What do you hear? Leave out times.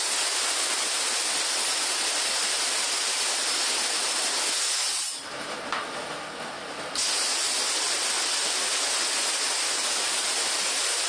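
Handheld Dycomet low-pressure cold spray gun blasting a jet of compressed air and metal powder, a loud steady hiss as it builds up new metal on the part.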